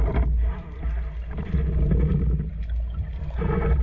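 Loud, low underwater rumble picked up by a camera on a speargun, swelling and easing every second or so as the spearfisher moves through the water and hauls on the shooting line.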